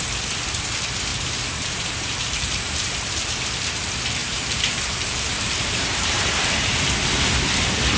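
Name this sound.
rain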